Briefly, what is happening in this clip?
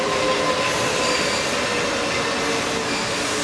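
Trenitalia E.402B electric locomotive hauling a passenger train, its traction motors whining over the rumble of the wheels, the whine falling slowly in pitch as the train slows.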